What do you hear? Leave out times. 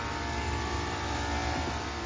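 Soft-serve ice cream machine running steadily in its heat-treatment mode, a constant machine hum with several steady tones over it.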